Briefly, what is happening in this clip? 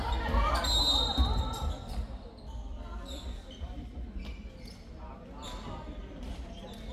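Basketball game in a large, echoing sports hall: the ball bouncing on the wooden court in repeated knocks, with voices of players and spectators.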